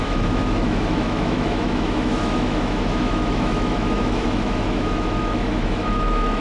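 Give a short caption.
FORTIS CNC router homing its axes: the drive motors run steadily with a low mechanical hum and a whine that changes pitch as the axes move.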